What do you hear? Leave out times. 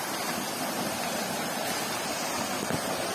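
Steady rush of flowing water from a rocky hill stream and waterfall, with a few short clicks over it.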